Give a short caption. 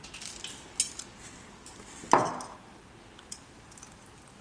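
Fork and knife cutting into a crisp-battered fried fish fillet on a wooden board: crackling of the crust and scattered clicks of cutlery.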